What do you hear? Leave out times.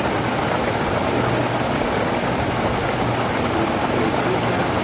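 Steady rushing of running water, even throughout, with a faint low hum beneath it.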